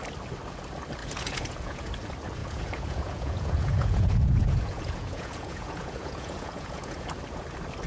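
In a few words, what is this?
idling engine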